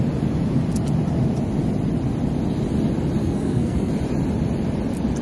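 Steady low rumble of wind buffeting the microphone, with a few faint sharp clicks.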